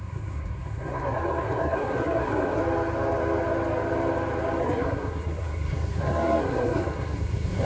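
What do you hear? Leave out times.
CSX diesel locomotive's air horn sounding the grade-crossing signal.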